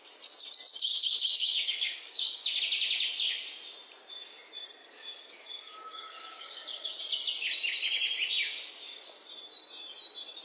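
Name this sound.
animal calls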